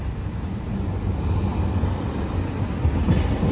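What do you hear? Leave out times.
Hiroshima Electric Railway streetcar No. 714 running past on street track.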